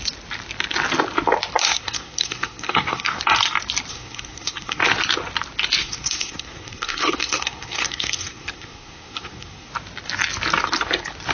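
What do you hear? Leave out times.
Soaked, mushy soap being squeezed and kneaded by hand in a bowl of soapy water: irregular wet squelching and crackling of the soft soap and foam, with a couple of brief lulls.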